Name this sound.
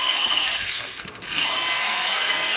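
orbital polisher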